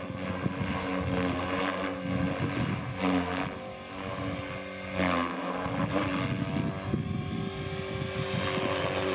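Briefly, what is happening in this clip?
Align T-Rex 500L electric RC helicopter in flight: its main rotor and brushless motor give a steady pitched whirring hum at a head speed of about 2700–2800 rpm, the pitch rising and falling as it manoeuvres overhead.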